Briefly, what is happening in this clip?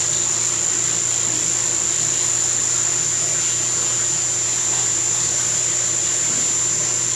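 Underwater treadmill running: a steady machine hum with a constant high-pitched whine over it, unchanging throughout.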